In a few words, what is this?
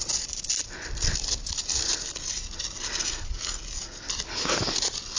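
pinpointer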